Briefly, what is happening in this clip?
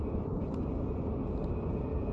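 Steady road noise inside a car cruising at highway speed: tyre and engine noise heard from the cabin, even throughout.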